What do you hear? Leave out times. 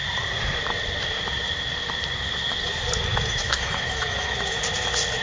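Crickets trilling steadily, one continuous high tone.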